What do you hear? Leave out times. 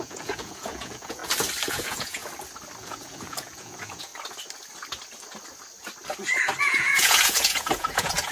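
Wild boars grunting and feeding.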